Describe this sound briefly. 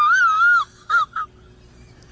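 A high-pitched, wavering wail in two long stretches.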